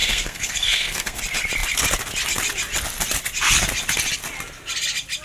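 A bird's wings flapping and fluttering in irregular bursts as it is caught and held in a hand, with a couple of short high calls about half a second in.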